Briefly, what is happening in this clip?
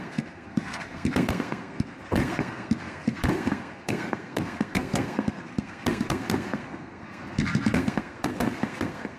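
Fireworks display.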